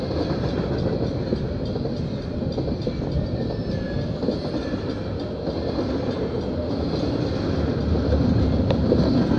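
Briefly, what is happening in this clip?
Double-stack intermodal container train rolling past at close range: a steady rumble of freight car wheels on the rails, with scattered clanks and clacks.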